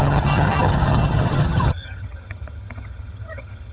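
Loud rushing rumble inside a car, with voices mixed in, which cuts off abruptly about two seconds in. A much quieter stretch with faint, distant voices follows.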